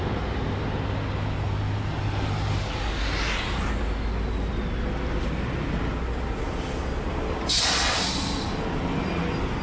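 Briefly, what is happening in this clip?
City buses in traffic.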